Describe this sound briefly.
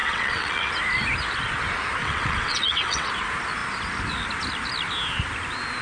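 Open-field ambience.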